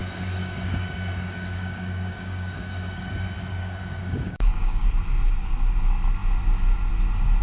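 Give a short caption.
Tractor engines running steadily, in three cut-together takes. First a John Deere tractor with a disc mower, its engine hum carrying a steady high whine.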